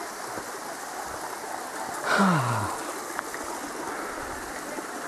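Steady rush of a stream or waterfall. About two and a half seconds in, a short voice sound falling in pitch stands out as the loudest moment.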